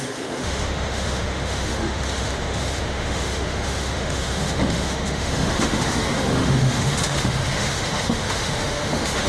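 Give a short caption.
Van engines running, with a few sharp knocks such as doors shutting.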